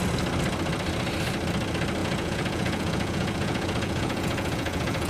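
Isuzu Cubic KC-LV380L city bus's V8 diesel engine running slow, close to idle, heard from inside the cabin as the bus slows almost to a halt. The hiss of rolling dies away at the start, leaving the steady engine beat.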